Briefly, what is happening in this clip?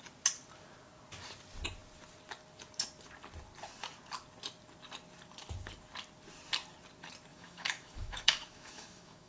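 A person chewing sushi close to the microphone: soft, irregular wet mouth clicks and smacks, with a few low thuds.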